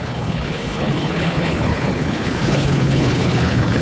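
Mercedes-Benz taxi driving slowly along a road: a steady low engine hum with tyre and outdoor wind noise, growing a little louder in the second half.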